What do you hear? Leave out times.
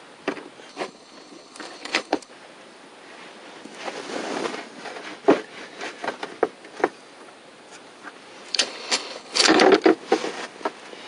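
Radiator hose being pushed onto the radiator and its spring hose clamp worked with hose-clamp pliers: scattered sharp clicks and knocks of metal tool, clamp and plastic shroud.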